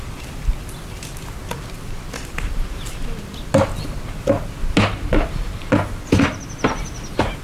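A horse's hooves knocking on a flat board laid on the ground as it walks across it: a run of about eight sharp knocks, roughly two a second, starting about three and a half seconds in.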